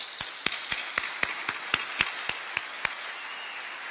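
Audience applauding, with one person's loud, evenly spaced hand claps close by, about four a second, stopping about three seconds in while the general applause goes on.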